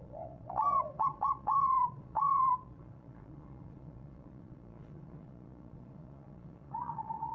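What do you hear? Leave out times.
Zebra dove (perkutut) singing.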